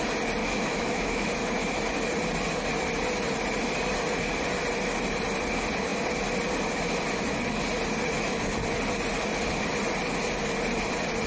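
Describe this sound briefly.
Long intermodal freight train's wagons rolling past at speed.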